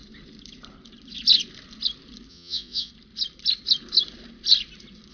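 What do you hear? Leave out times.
Sparrows and finches at a seed feeder chirping.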